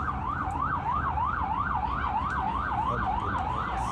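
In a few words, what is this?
siren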